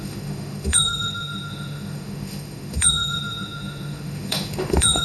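A spoon clinks against a glass jar while stirring a drink. There are three ringing strikes about two seconds apart, each with a short bell-like ring, and a lighter tap just before the last one.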